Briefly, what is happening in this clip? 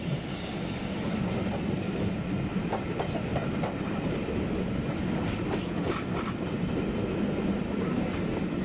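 Passenger train running on the rails, heard from an open carriage window.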